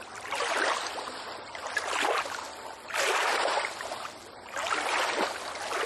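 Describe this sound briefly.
Small waves lapping against a pier on calm water.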